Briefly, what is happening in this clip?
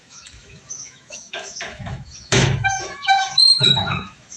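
Ducklings peeping.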